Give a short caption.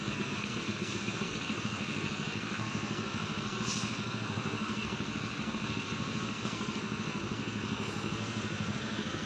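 Heavy cargo trucks' diesel engines running at low speed as they crawl around a tight bend, a steady engine hum.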